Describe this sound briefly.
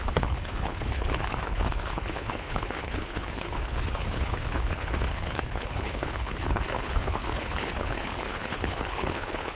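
Heavy rain falling steadily.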